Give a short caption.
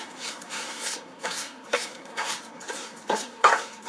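A spoon stirring and scraping dry, uncooked rice against a metal baking pan.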